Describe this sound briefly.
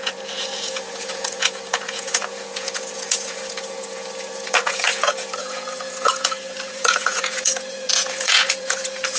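Leather being cut with a utility knife along a metal set square on a cutting mat: scrapes of the blade and many sharp clicks and clinks as the square and knife are handled and set down.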